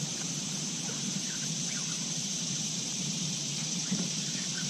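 Steady outdoor background: a constant high insect drone with a low hum under it and a few faint clicks.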